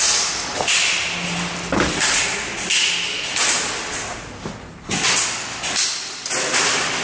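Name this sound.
footsteps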